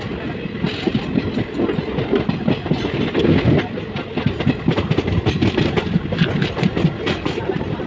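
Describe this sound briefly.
Indian Railways passenger train running at speed, heard from on board: a steady rumble of wheels on rails with many sharp, irregular clicks as the wheels pass over rail joints.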